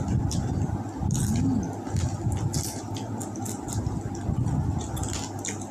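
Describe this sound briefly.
Fingers tearing apart a whole roasted chicken, its crispy skin giving small scattered crackles and snaps as meat is pulled off, with soft mouth and eating noises between.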